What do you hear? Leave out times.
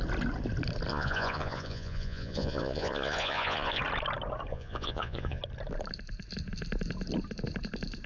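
Underwater sound picked up through a camera's waterproof housing: a steady low rumble of water noise, with several louder gurgling, bubbling surges of moving water.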